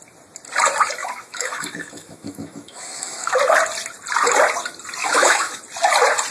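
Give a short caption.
A French bulldog pawing at shallow bathwater in a tub, splashing.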